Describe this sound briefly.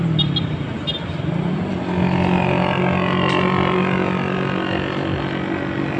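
Engine of a passing motor vehicle.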